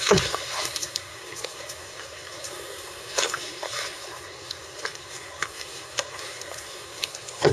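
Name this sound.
kayak paddle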